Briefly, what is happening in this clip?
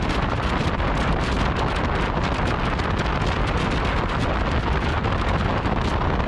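Car cruising at expressway speed: a steady rush of wind and tyre noise, with wind on the microphone.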